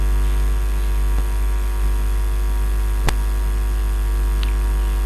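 Steady electrical mains hum with a deep 50 Hz drone and a stack of overtones, and a single sharp click a little over three seconds in.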